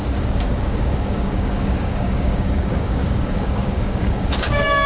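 Steady low rumble and running noise inside the cab of a ChS200 high-speed electric locomotive on the move. Near the end a short pitched tone sounds, cut off by a brief burst of noise.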